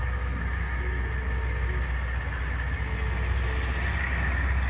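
Steady low engine hum, like a large engine idling, over a general outdoor hubbub.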